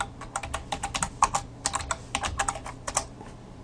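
Computer keyboard keys clicking in a quick run of keystrokes as a terminal command is typed, stopping a little after three seconds in.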